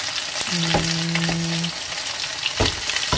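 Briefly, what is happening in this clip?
Sausages sizzling and crackling as they fry in a little cooking oil in a non-stick pan.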